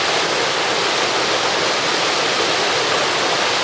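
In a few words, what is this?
river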